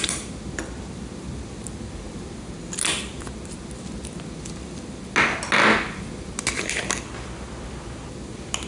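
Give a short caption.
Scattered small clicks and taps from plastic makeup tubes and containers being handled over a tray of slime.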